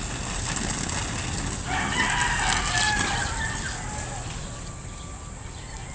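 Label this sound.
rooster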